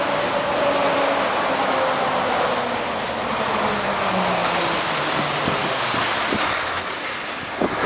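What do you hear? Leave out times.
Mercedes-Benz Actros 1848 truck's V6 diesel engine heard from inside the cab while driving, its pitch falling and rising with the gear changes over tyre and road noise.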